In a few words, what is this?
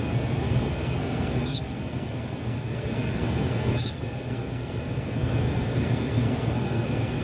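sparrow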